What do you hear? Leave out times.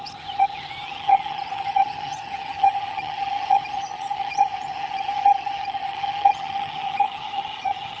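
Wildlife radio-telemetry receiver beeping over steady static hiss.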